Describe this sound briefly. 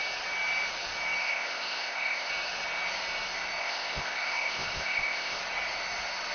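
Electric heat gun running steadily: a rush of blown air with a high, steady fan whine, as it heats and shrinks heat-shrink tubing.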